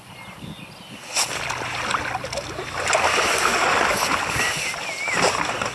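Water splashing and sloshing as a hooked fish is drawn into a landing net. It starts about a second in and is loudest in the middle.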